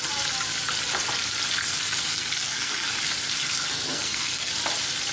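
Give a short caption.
Marinated chicken pieces sizzling as they fry in hot oil in a pan, a steady crackle. There are a few light clicks from the metal slotted spatula moving the pieces against the pan.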